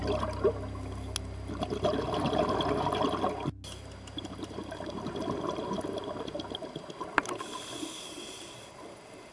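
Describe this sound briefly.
Underwater sound of a scuba diver's exhaled bubbles gurgling and trickling.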